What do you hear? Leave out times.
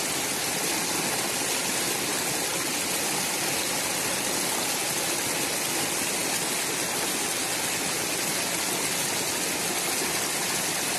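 Shallow mountain stream rushing over rocks.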